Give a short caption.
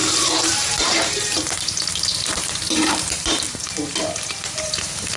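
Diced pork, garlic and onion sizzling in oil in a wok, with a metal spatula scraping and tapping the pan.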